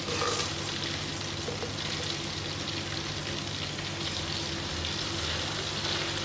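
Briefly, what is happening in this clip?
Hot oil in a frying pan sizzling steadily as raw cut potato sticks are lowered into it with a metal skimmer, with a few light knocks here and there.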